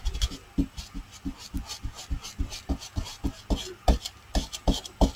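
Soft, rhythmic dabbing of an ink applicator pouncing ink through a stencil onto a journal page, about three faint taps a second.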